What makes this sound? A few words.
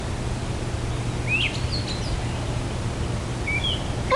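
rooster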